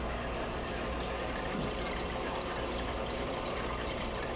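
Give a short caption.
Aquarium water circulating: a steady trickle and splash of water from the tank's filter and bubbles, with a faint low hum underneath.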